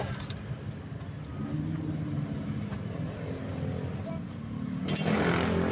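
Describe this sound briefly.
Small metallic clicks and clinks of pliers and wire connectors being handled.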